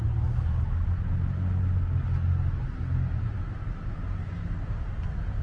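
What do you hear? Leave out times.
Road traffic on a nearby street.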